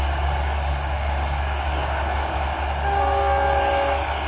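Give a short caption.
Passenger train rumbling past and fading steadily as it draws away, accelerating behind its WDM3A diesel locomotive.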